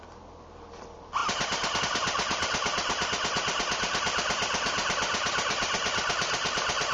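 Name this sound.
air gun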